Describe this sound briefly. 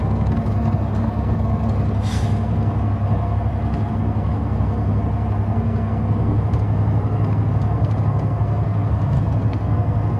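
Inline-six diesel engine of an Isuzu Erga city bus running steadily while the bus drives along, heard from inside the cabin with road noise.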